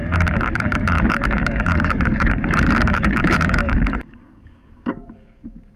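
Rattling and knocking of a camera mounted on a bike riding a rough grassy trail, dense sharp clicks over a steady hum. It cuts off abruptly about three and a half seconds in, leaving a much quieter background with a couple of faint knocks.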